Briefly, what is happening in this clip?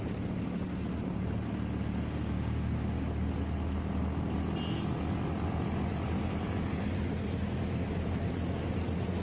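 Steady engine hum and road noise from a moving vehicle.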